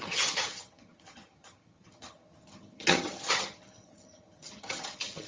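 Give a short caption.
Thin clear plastic sleeve rustling and crinkling as it is handled, in several short separate bursts.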